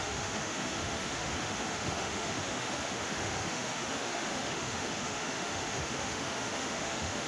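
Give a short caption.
Fast, silty glacial meltwater river rushing over rocks: a steady, even rush of water.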